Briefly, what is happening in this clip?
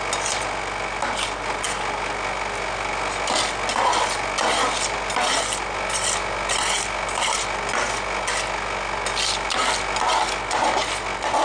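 Two steel spatulas scraping, chopping and tapping on the steel cold plate of an ice cream roll machine, working red dragon fruit into the cream base, with clusters of quicker strokes. Underneath runs the steady hum of the machine's refrigeration unit.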